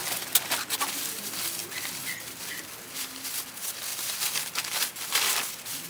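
Plastic tarp rustling and crinkling as it is tugged and handled, in several swishes: one at the start, a couple about half a second in and a longer one near the end.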